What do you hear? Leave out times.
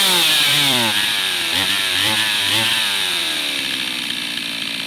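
Jonsered 535 two-stroke chainsaw idling on the ground.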